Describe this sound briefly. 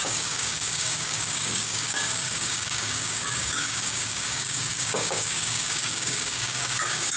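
Spiced onion, tomato and peanut masala sizzling in oil in a kadhai as mashed roasted brinjal is scraped in and stirred through with a wooden spatula, with a steady high hiss and a few sharp knocks of utensils against the plate and pan.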